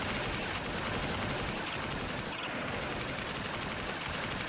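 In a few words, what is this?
gunfire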